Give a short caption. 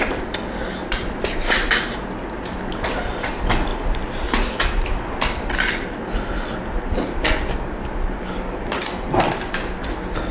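Close-up eating sounds: irregular slurps, sucks and smacks of people eating snails (tharoi) and pork curry by hand, with small clicks and clinks against steel plates.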